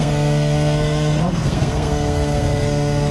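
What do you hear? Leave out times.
Yamaha R6 inline-four engine and drivetrain under way, heard close to the chain. The revs climb and drop back through several quick upshifts.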